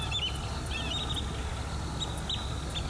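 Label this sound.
bird flock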